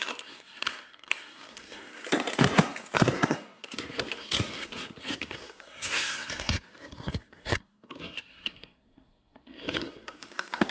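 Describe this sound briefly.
Hollow IKEA Kallax divider panel being pulled apart by hand: its thin facing sheet tearing away from the honeycomb cardboard core in irregular cracks and rips, with knocks as the panel is handled.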